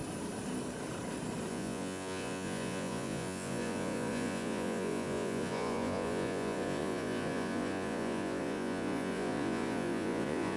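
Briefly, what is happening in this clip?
T448p diesel shunting locomotive approaching at low speed, its engine running and growing steadily louder as it draws near.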